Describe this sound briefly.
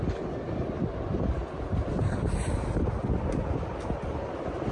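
52-inch Gulf Coast Riviera II ceiling fan running, its spinning blades giving a steady rush of moving air.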